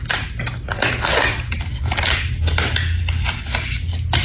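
Plastic wrappers and parts of a COVID rapid antigen test kit being handled and opened by hand: a run of irregular sharp clicks and short crinkling rustles.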